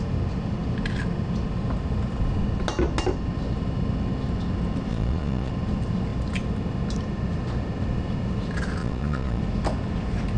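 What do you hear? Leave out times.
Eggs cracked against a stainless steel mixing bowl, a few sharp taps spread out.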